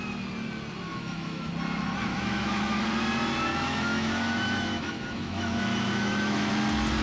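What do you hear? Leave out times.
Ford Mustang race car's V8 engine heard from inside the cockpit under hard acceleration.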